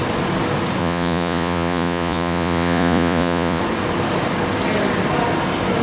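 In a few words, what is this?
computer mouse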